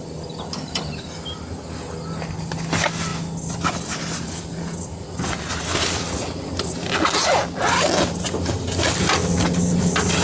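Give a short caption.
Camping gear being handled.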